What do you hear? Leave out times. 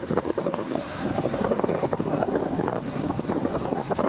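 Wind buffeting the microphone in irregular gusts, over the rushing noise of a boat at sea.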